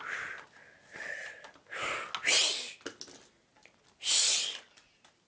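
A child's breath close to the microphone: several short, breathy hissing puffs, each under a second, with the loudest one near the middle.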